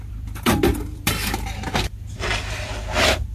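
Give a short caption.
Scattered clicks, knocks and scrapes of objects being handled, over a steady low hum.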